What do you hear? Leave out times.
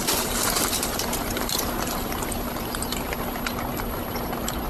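Dry twigs of a bare shrub crackling and snapping as a cat clambers through the branches.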